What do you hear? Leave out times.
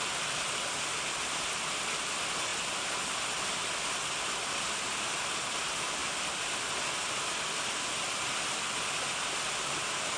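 Small woodland waterfall: several thin cascades of a brook spilling over mossy rocks and splashing into a shallow pool, a steady rushing hiss.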